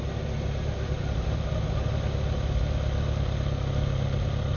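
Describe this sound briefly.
Kawasaki ZX-6R 636's inline-four engine running steadily at low revs, heard from a mount on the bike.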